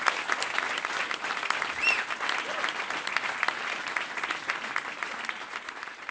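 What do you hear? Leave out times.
Audience applauding.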